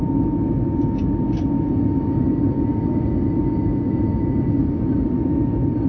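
Airbus A320neo's CFM LEAP-1A turbofan and the airflow past the fuselage, heard inside the cabin during the climb after takeoff: a steady, even roar with a steady high tone running through it. A few faint clicks sound about a second in.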